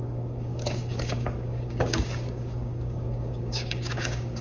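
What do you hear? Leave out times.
Pages of a picture book being turned and handled: several short spells of paper rustling and flicking, over a steady low hum.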